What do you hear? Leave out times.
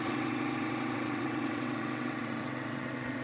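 Hydraulic bending machine's power pack, an electric motor and pump, running with a steady hum.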